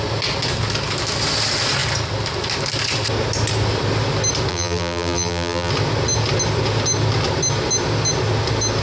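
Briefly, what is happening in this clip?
Cooking sounds at a gas hob over a steady low hum. Salt goes into a saucepan of boiling water with a few light clicks of the spoon, and dry macaroni is poured in from its bag in several short rattling rushes.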